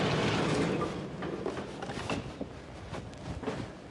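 A door being opened, with a burst of rushing noise that fades within about a second, then footsteps and scattered light knocks as people walk through.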